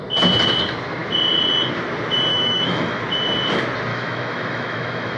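Metro train doors opening: four steady high beeps, about a second apart, sound over the carriage's steady running noise, starting with a burst of noise as the doors move.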